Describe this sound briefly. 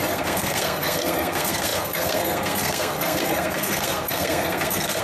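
HR-602 automatic double-end wire crimping machine running in production: its presses, cutters and wire feed make a fast, even rhythm of metallic clacks over steady machine noise.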